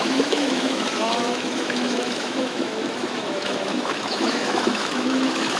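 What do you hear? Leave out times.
Small waves washing against lava rocks at the foot of a sea wall.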